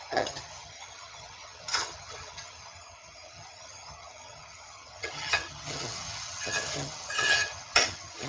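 A couple of metal clinks, then a metal spoon stirring and scraping a thick onion-tomato masala in a steel kadhai, with scrapes and knocks against the pan from about halfway in.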